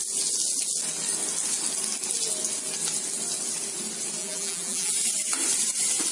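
Sliced shallots sizzling in hot oil in an aluminium kadai, a steady hiss. Near the end a slotted spoon starts stirring them, with a few light scrapes against the pan.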